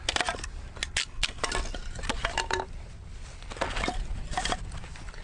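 Firewood being split into kindling with a knife: repeated sharp cracks, snaps and splintering of wood, with pieces knocking together.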